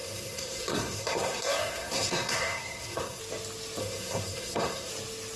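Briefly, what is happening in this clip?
Sliced onions sizzling in hot cooking oil in a non-stick pot while a metal spoon stirs them, clinking and scraping against the pot. Many of the taps leave a short ring.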